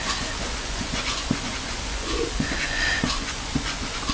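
White soft pastel stick stroked across textured pastel paper: irregular light scratchy strokes as the white is laid on, over a steady low hum.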